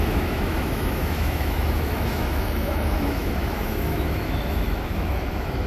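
Brasília Metro electric train running through a station: a steady low rumble that slowly grows quieter.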